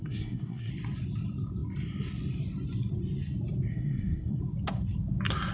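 Steady low rumble inside the cabin of a BMW i3 electric car rolling slowly on concrete: tyre and road noise, with a faint click near the end.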